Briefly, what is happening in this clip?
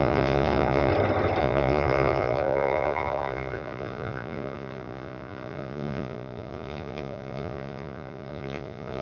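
Pillar drill running an end-mill cutter, milling a Woodruff key slot into a metal shaft clamped in a vice: a steady motor hum with metal-cutting noise.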